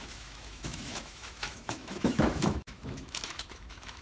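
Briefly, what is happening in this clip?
Cardboard box being unpacked by hand: tape cut along the seam, cardboard flaps and inserts rustling and knocking, and plastic wrap and a plastic parts bag crinkling. Several sharp knocks stand out.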